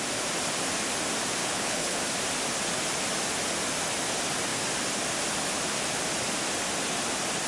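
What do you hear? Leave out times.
Waterfall rushing.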